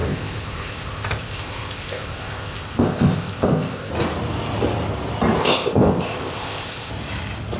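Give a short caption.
Toyota Land Cruiser's V6 petrol engine running at low speed as the SUV rolls slowly across the yard, a steady low hum.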